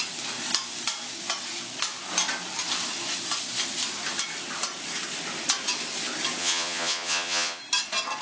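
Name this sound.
griddle spatula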